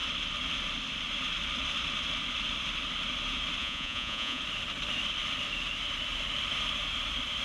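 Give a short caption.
Cruiser motorcycle running at a steady road speed: the engine's low rumble under a loud, steady rush of wind on the camera's microphone.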